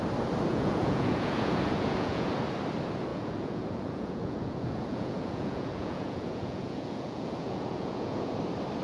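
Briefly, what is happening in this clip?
Ocean surf breaking on a sandy beach.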